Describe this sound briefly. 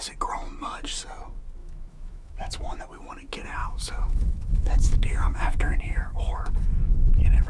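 A man whispering, with a low rumble coming and going beneath it.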